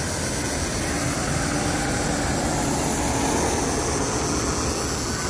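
Steady engine and road noise from a vehicle moving through street traffic, with a faint hum that swells for a few seconds in the middle.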